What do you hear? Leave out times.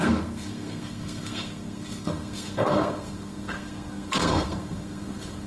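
Bar clamps being set across a glued-up wooden window sash: a series of sharp knocks and clacks of the metal clamp bars and jaws against the timber.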